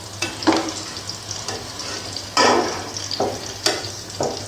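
Potato sticks sizzling in hot oil during their first, par-frying stage, with a soft steady sizzle. A metal spoon and wire skimmer clink and scrape against the metal pot several times as the fries are lifted out; the loudest clink comes about two and a half seconds in.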